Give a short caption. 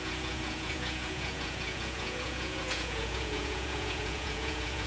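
1962 Ford Fairlane 500's engine idling steadily, with a couple of brief sharp clicks.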